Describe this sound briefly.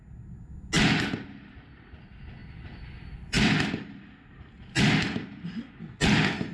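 AR-15 rifle fired in slow semi-automatic shots.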